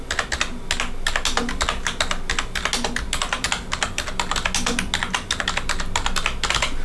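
Typing on a computer keyboard: a quick, uneven run of key clicks as a line of text is entered, thinning out and stopping near the end.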